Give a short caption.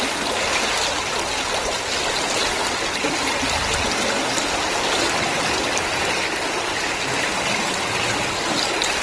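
Steady rush of flowing water, even and unbroken.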